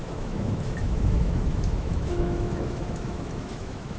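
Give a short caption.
Steady heavy rain falling.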